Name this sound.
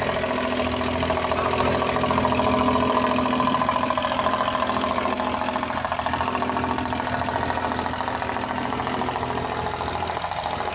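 boat engine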